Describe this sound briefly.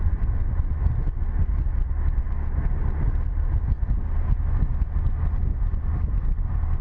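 Ford F-150 pickup truck driving along a paved road, heard from inside the cab: a steady low engine and tyre drone with road noise.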